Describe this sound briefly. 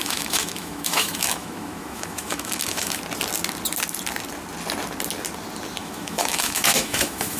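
Clear plastic packaging crinkling and paper rustling in irregular bursts as a spirograph ruler set is unpacked by hand, with light clicks and clinks of the plastic gears and template being handled.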